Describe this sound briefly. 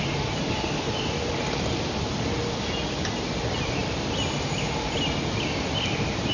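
Small songbirds chirping and twittering over a steady outdoor background hiss.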